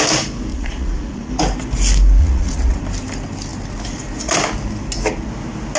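An HP ProBook 4530 laptop being handled and turned over: scattered clicks, knocks and light clinks of its casing against the desk and hands, with a low rumble about one and a half seconds in.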